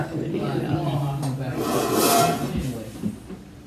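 Stand mixer motor running with a steady hum, stopping a little under two seconds in. A brief scrape or rustle follows.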